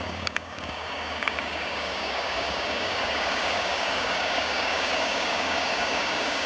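PKP Intercity passenger coaches rolling past on the rails: a steady rush of wheel and rail noise that builds over the first couple of seconds and then holds.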